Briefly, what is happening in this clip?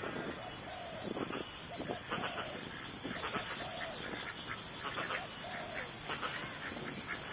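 A steady high-pitched insect drone over a hiss of wetland ambience, with a few short falling whistled bird calls now and then.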